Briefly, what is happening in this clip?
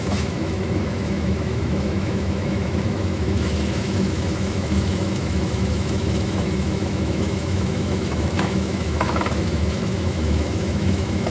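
Food sizzling as it fries in a pan on a gas stove, with a utensil clicking against the pan a few times. The sizzle grows louder at times, over a steady low hum.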